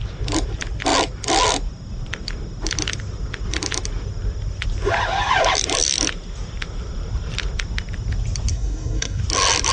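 Fishing reel drag giving line in short, irregular zipping bursts as a hooked salmon pulls against the rod.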